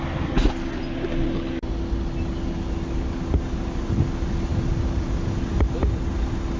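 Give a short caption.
Car running slowly along a road, a steady low hum and rumble with wind buffeting the microphone.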